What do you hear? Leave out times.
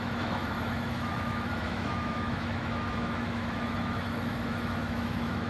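Heavy earthmoving machines, wheel tractor-scrapers and bulldozers, running steadily at a distance.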